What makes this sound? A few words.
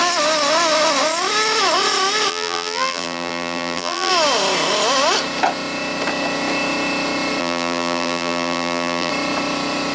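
power tool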